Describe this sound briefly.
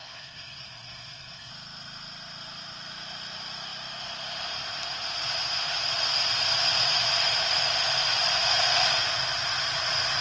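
Steady wind rush over a camera on a moving motorcycle, with the engine faint underneath.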